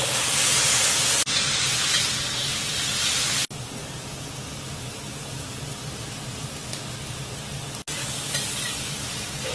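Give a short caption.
Fresh squid sizzling as it is stir-fried in a hot wok with garlic.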